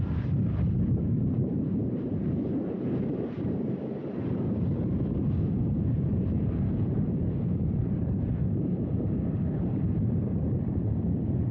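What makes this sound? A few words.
aircraft engine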